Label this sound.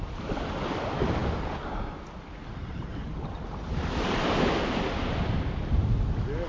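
surf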